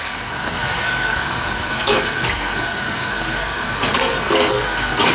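A steady whirring hiss with a constant high whine, with a few light knocks and rattles at about one and a half, three and a half and four and a half seconds in as hands work on the gas water heater's brass valve body.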